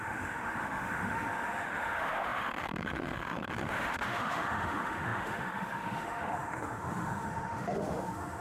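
Wind and road noise inside a car driving at highway speed, a steady rush that swells about three to five seconds in. A short thump comes near the end.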